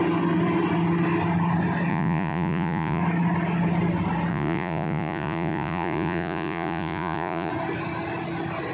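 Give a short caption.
Diesel engine of a Komatsu D85E-SS crawler bulldozer running hard as it tracks through deep mud, with an excavator's engine running alongside.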